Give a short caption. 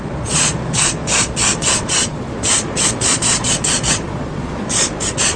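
Aerosol hairspray can sprayed in many short, quick spritzes over painted rust, laying the hairspray layer for chipping.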